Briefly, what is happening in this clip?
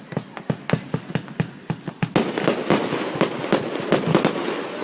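A fireworks display going off: a rapid, irregular series of sharp pops and bangs from launching and bursting shells.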